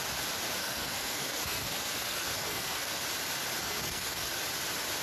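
Waterfall with water pouring over a concrete weir in front of it: a loud, steady rush of falling water.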